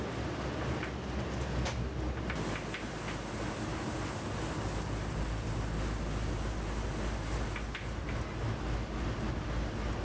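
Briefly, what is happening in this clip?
Cabin noise of a route bus driving on a snow-covered road: the engine running and the tyres on packed snow, with small rattles and clicks.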